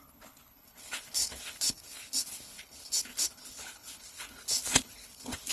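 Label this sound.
footsteps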